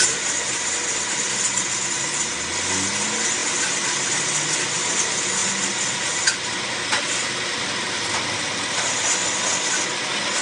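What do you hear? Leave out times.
Metal lathe running, its tool cutting a metal shaft held against the tailstock centre: a steady mechanical running noise with a faint steady whine.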